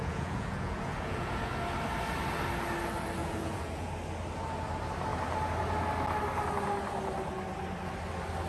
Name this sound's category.
Sound effects > Vehicles